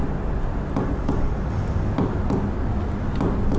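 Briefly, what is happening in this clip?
Office work sounds: irregular taps and clicks of a computer keyboard being typed on, and a pen writing on paper, over a low steady background hum.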